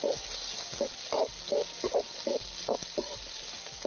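Sliced shallots sizzling in hot oil in a metal pan while a slotted metal spoon stirs them, scraping and clinking against the pan about two or three times a second. The stirring strokes stop near the end.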